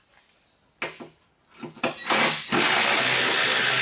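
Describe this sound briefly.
Cordless power tool spinning off the nuts that hold the exhaust heat shield above the rear silencer.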